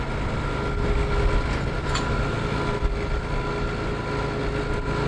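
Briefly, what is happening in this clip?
John Deere 8120 tractor's six-cylinder diesel engine running steadily.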